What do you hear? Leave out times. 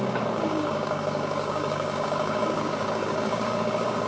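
Diesel engine running at a steady, even speed.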